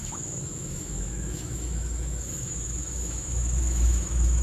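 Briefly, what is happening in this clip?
A steady high-pitched insect drone.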